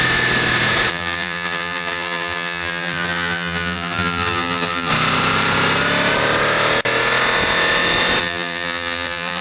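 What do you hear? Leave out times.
Honda VFR800 V4 motorcycle engine under way, its pitch rising and falling repeatedly as the throttle is rolled on and off and gears change, over steady wind noise.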